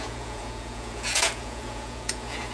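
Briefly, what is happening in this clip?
A few sharp clinks of a glass pot lid and a spoon against a cooking pot over a steady low hum.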